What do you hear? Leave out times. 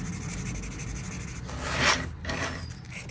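Paper blending stump rubbing graphite into sketchbook paper in small shading strokes, a faint steady scratchy rubbing.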